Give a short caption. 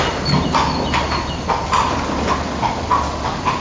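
Horse's hoofbeats at a trot on a sand arena surface.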